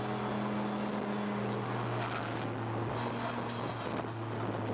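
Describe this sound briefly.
A BMW E34 race car's engine heard from inside the stripped cabin, running hard at racing speed. Its pitch climbs as the car accelerates and breaks off at gear changes, over steady wind and tyre noise.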